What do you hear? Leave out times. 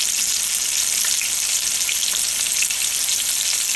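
Sous-vide beef steaks searing in hot olive oil in a pan for a quick crust: a steady sizzle with scattered small pops.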